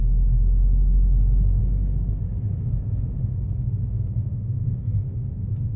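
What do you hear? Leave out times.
Car driving along a road, heard from inside.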